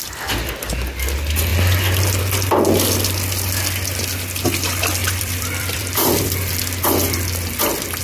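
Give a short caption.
Water thrown by hand from a mug onto a truck's front grille and cab while washing it: several separate splashes.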